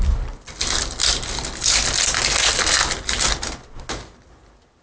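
Foil trading-card pack wrapper crinkling and tearing as a pack of Panini Phoenix football cards is handled and ripped open by hand, in a run of irregular crackles that stops about four seconds in.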